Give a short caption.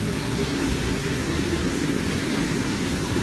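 River water pouring over a low weir and churning through white-water rapids: a steady, even rushing noise, heaviest in the low end.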